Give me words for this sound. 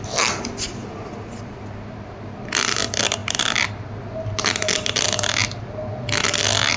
Soundscapes > Indoors
Clean scratch surface
just used sound of the teeth of the comb.